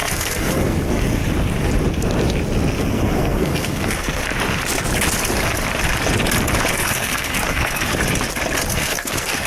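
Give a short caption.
Mountain bike riding down a dirt and rock trail, heard from the handlebars.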